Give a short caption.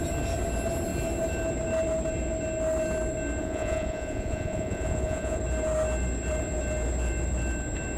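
Freight cars rolling past at speed: a steady rumble of steel wheels on rail.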